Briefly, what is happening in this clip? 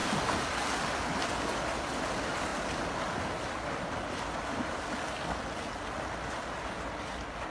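Remote-controlled rescue buoy racing off across the water towing a person: a steady rush of churned water and spray that slowly fades as it pulls away.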